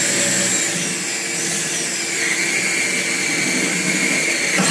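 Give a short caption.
DeWalt cordless drill running steadily as it bores a hole through a wooden mounting strip, with an even motor whine.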